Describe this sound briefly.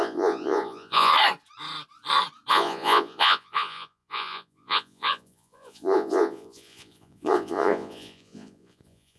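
Kangal puppy barking.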